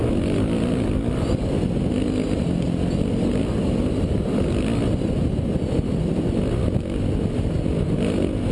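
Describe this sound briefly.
Dirt bike engine running hard under throttle through sand, recorded on board, with heavy wind noise on the camera microphone; the level stays steady throughout.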